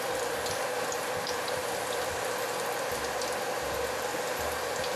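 Shiitake mushroom strips deep-frying in hot oil in a wok: a steady sizzle with scattered small crackles.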